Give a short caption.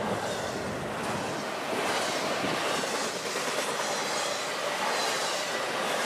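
Intermodal freight cars rolling past at speed close by: a steady rush of steel wheels on rail with a regular clickety-clack as the wheels cross rail joints.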